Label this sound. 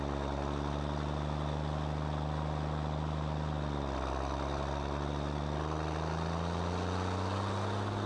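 tractor engine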